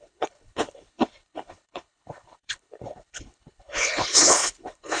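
Close-miked wet mouth sounds of a person eating by hand: repeated short smacks and clicks of chewing. About three and a half seconds in, a longer, louder burst of mouth noise comes as a handful of rice and saucy food goes into the mouth, followed by another short burst.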